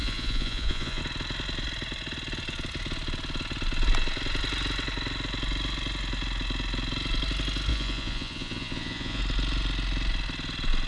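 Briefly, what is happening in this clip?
Enduro motorcycle engine running on a trail ride, its pitch rising and falling with the throttle.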